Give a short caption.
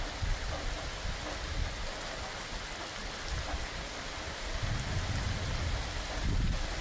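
Steady rain falling on grass and sea, an even hiss.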